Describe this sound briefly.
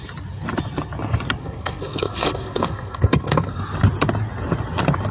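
Irregular light clicks and taps from a 5.5 mm nut driver turned by hand, backing out the screws of the cabin-filter cover under the glovebox.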